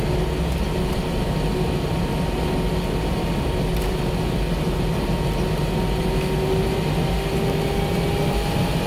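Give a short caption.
Airbus A320 cabin noise while taxiing.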